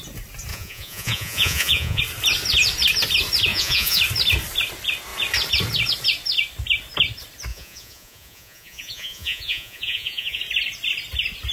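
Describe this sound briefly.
A bird calling in three runs of fast, evenly repeated high notes, the first run the longest, over a low rumble.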